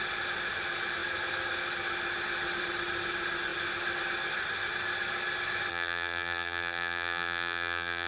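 Electric bike's rear hub motor, driven by an Adaptto controller, spinning the lifted rear wheel at about 50 km/h. It gives a steady whine of several held tones. Its IND timing is being adjusted to get rid of vibration and find the smoothest, fastest rotation.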